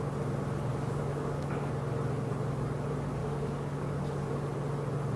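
A steady low hum over a constant background hiss, unchanging throughout, with no speech.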